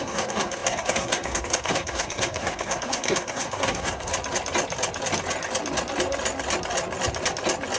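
Domestic sewing machine running steadily, its needle mechanism clattering in a rapid, even rhythm as it stitches a folded fabric hem.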